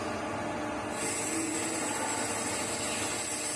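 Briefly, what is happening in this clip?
CNC lathe turning a gunmetal (bronze) bush: the spindle running and the tool cutting.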